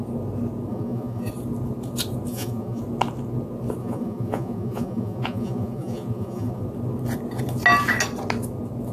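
A metal putty tin handled by hand: a few faint ticks and taps, then a sharp click with a couple of smaller ones about eight seconds in as the plastic-wrapped putty is lifted out of the tin. A steady low hum runs underneath.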